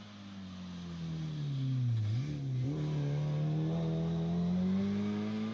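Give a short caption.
Two rally cars in turn coming up the stage and passing close by, engines revving hard; each engine note dips and climbs again as the driver lifts off and gets back on the throttle.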